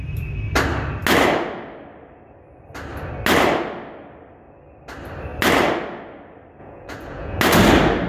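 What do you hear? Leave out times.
Repeated gunshots ringing on in the echo of an indoor range: a Kar98k bolt-action rifle in 8mm Mauser firing among shots from other lanes.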